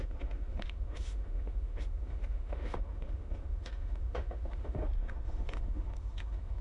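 Close-miked eating of a whipped-cream chocolate cake: irregular soft smacks and clicks of mouth and lips, and a metal spoon scraping into the cake, over a steady low hum.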